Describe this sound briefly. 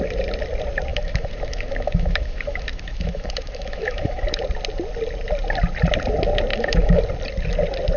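Muffled water sloshing and gurgling as picked up by a camera held underwater, with scattered sharp clicks and knocks on the housing.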